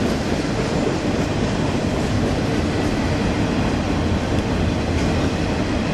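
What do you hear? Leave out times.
Freight train's loaded container well cars rolling past: a steady rumble of steel wheels on the rails.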